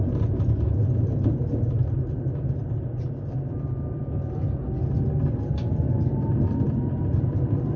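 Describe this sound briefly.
Tatra T3 tram running along the track, heard from the driver's cab.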